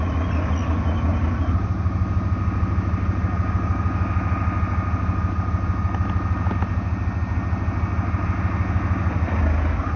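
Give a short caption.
Diesel engine of a tracked armoured recovery vehicle running steadily with a low rumble.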